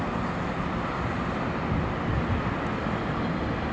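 Diesel locomotives running, a steady low rumble with a faint engine hum.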